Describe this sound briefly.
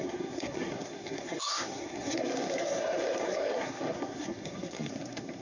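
Car cabin noise from a dashcam, with engine and tyre noise on a snowy road.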